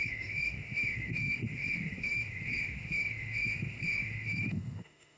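Insect chirping in a steady pulsed rhythm, about three chirps a second, stopping about four and a half seconds in. Beneath it is a low, irregular rumble that cuts off shortly after.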